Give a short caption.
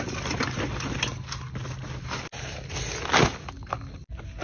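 Camping gear being handled and set down inside a tent: rustling of bags and tent fabric, crunching underfoot on gravel and small clicks.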